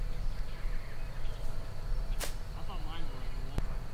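Golf club striking a ball on a chip shot from grass: a sharp click about two and a half seconds in, with a fainter click just over a second later.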